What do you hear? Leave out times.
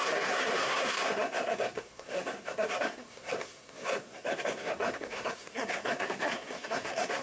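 Fountain pen nib scratching across textured watercolor paper in quick sketching strokes.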